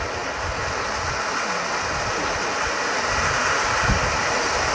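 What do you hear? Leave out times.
Weco Feuerblumenvulkan firework fountain burning: a steady hissing rush of spraying sparks that grows gradually louder.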